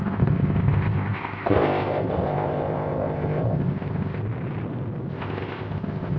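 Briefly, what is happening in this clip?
The sound of an atomic bomb blast: a deep, continuous rumble that follows a sudden detonation.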